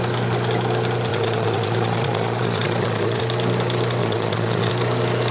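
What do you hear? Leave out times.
Wood lathe running with a steady hum while a turning tool cuts into the spinning cocobolo, hollowing out the inside of a small box.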